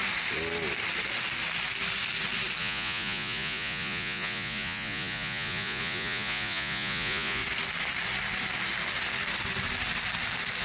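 T-bone steaks sizzling on a flat griddle over a charcoal fire, a steady frying hiss heard close up.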